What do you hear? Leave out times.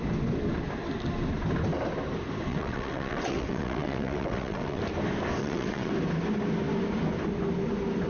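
Class 458 electric multiple unit heard from inside the carriage, running with a steady whine from its nose-suspended traction motors and gears. A few sharp clicks of the wheels over rail joints come through.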